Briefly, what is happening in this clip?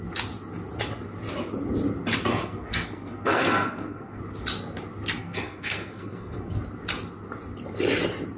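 Eating sounds: scattered clicks and taps of fingers and a metal spoon against a ceramic plate of steamed clams and rice, with chewing.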